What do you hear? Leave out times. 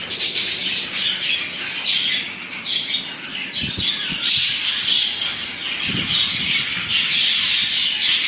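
A crowded aviary of budgerigars and lovebirds chattering and squawking: a dense, unbroken chorus of high chirps that turns patchier.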